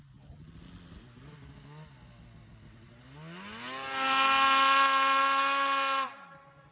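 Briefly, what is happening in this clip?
Polaris RMK 800 two-stroke snowmobile engine idling.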